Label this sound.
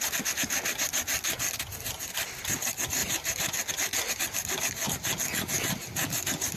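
hand saw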